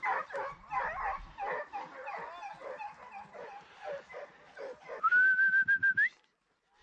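A pack of hunting hounds baying and yelping in quick, overlapping short cries, as hounds do on a rabbit chase. About five and a half seconds in comes a loud whistle, held for about a second and rising at the end, and then the sound cuts off.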